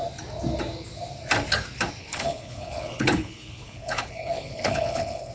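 Caged spotted dove: a string of sharp ticks and taps, with soft low coos between them, the longest about two-thirds of the way through.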